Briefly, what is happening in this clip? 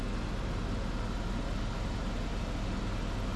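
Helicopter in cruising flight heard from inside the cabin: a loud, steady drone of rotor and engine.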